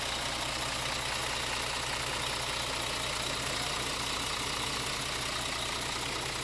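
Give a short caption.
2018 Scania R tractor unit's Euro 6 diesel engine idling steadily, heard up close in the open engine bay.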